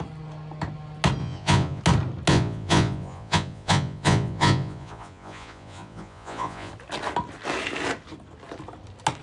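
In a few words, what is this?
blacksmith hammer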